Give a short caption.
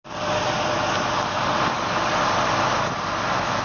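Diesel being pumped from a fuel dispenser through the nozzle into a truck's fuel tank: a steady rushing flow with a low hum underneath.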